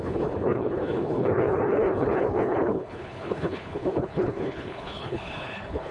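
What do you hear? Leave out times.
Wind on the microphone over distant, indistinct voices at an outdoor track meet.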